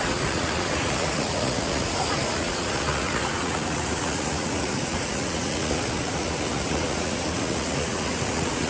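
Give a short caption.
Waterfall pouring into a rock pool: a steady, even rush of water with no breaks.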